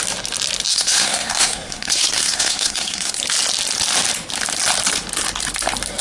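Foil trading-card packet (a Panini Adrenalyn XL premium pack) being torn open and crinkled by hand: a dense, uneven crackling of thin foil wrapper that comes in quick surges.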